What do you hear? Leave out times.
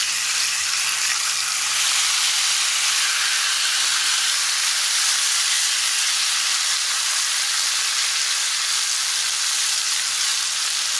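Marinated chicken breasts sizzling steadily in a smoking-hot, oiled cast-iron grill pan.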